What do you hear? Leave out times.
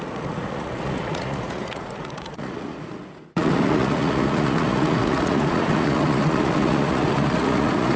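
Steady road and wind noise of a car driving at highway speed.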